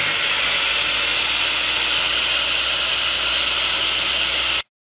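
Brushed electric motor of a Panda 355 mm abrasive chop saw running at full speed with no load, a loud steady high whine; the saw is on a test run to check its two carbon brushes and blade wobble before any cutting. The sound cuts off suddenly near the end.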